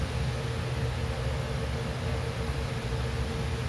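Steady machine hum and hiss with one constant mid-pitched tone, the continuous running noise of aquarium pumps or filtration equipment.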